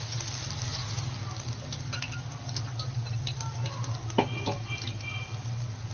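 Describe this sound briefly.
Chicken pieces in a gram-flour masala coating deep-frying in hot oil in a karahi: a steady sizzle full of small crackling pops, while a spoon stirs and turns the pieces.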